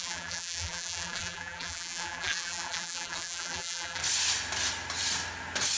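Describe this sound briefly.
Hands scraping and sweeping cremated bone fragments across a metal tray.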